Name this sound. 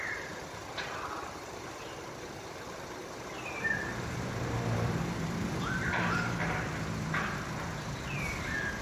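pile press machine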